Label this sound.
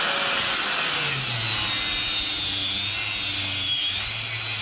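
angle grinder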